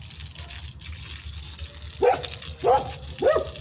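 A dog barks three times in quick succession, short yelping barks a little over half a second apart, over a steady background hiss.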